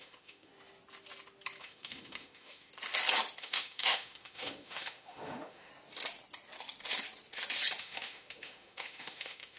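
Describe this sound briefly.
Plastic packaging crinkling and rustling, with scattered clicks and taps as syringes and vials are handled.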